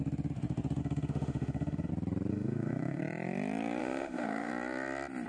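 Yamaha R3 parallel-twin with an Akrapovic full-system exhaust running at a steady, even beat, then accelerating away with the pitch climbing and dropping twice at gear changes, about four and five seconds in. It fades as the bike moves off.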